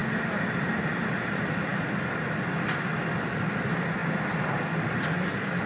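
Steady running noise of an E4 series Shinkansen at speed, heard inside the passenger cabin: an even low rumble with hiss above. A few faint ticks come through around the middle.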